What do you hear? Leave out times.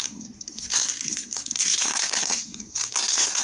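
Foil wrapper of a Pokémon trading card booster pack crinkling as it is handled and torn open, in several short bursts.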